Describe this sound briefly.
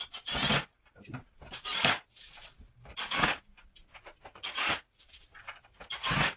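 Irregular scraping and rustling bursts from handling flat-pack furniture parts and fittings on cardboard while assembling a cabinet frame.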